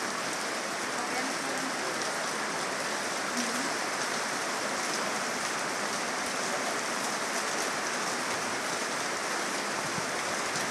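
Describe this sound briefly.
Heavy rain falling steadily, a dense even hiss of drops hitting surfaces.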